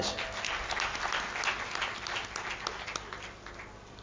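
Audience applause: scattered hand claps over a light haze, irregular and thinning out until they fade away near the end.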